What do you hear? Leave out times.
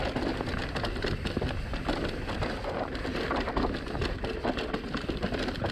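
Mountain bike descending a rough dirt trail at speed: tyres crunching and crackling over dirt and gravel, with the bike rattling and clattering over the bumps.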